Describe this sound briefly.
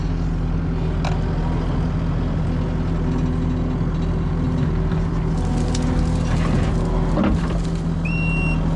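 Kubota SVL compact track loader's diesel engine running steadily under load as the bucket pushes a large rock.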